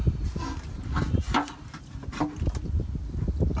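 The steel transmission pan of a Ford FMX automatic being worked loose and lowered by hand: a few light knocks and scrapes over a low rumble.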